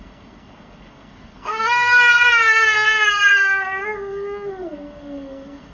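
A young child's voice in one long, loud, drawn-out call, its pitch slowly falling and then dropping lower near the end before it stops.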